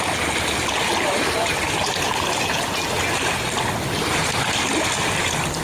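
A corgi splashing through shallow river water as it wades ashore, with irregular small splashes over the steady wash and lapping of the river at the bank.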